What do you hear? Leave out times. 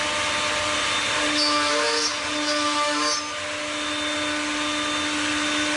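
A multi-spindle CNC mortising machine running, with a steady whine and hiss as its router bits cut mortises into wooden rails.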